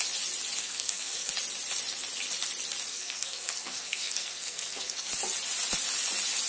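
Sliced shallots sizzling in hot oil in a non-stick pan, a steady hiss with the odd small pop, just after the onions went into the oil.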